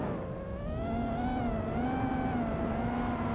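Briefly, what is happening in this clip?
FPV quadcopter's brushless motors and propellers whining, the pitch rising and falling with the throttle.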